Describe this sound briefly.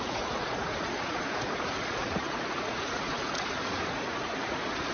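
Steady rush of flowing water, with a couple of faint ticks.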